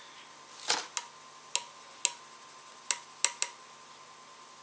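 Metal mesh sieve being tapped and knocked to sift flour: about seven sharp metallic clicks, irregularly spaced, between about one and four seconds in.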